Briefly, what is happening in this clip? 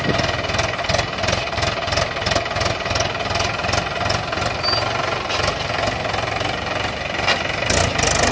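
Mahindra 575 DI tractor's four-cylinder diesel engine running under load as the tractor drives over soft, muddy ground, a steady rhythmic chugging clatter.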